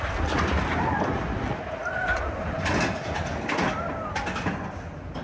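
Matterhorn Bobsleds coaster car running fast along its tubular steel track, with a steady rumble from the wheels, repeated clatter and rushing air. A few short high notes that rise and fall sound over it about one and a half, two and a half and three and a half seconds in.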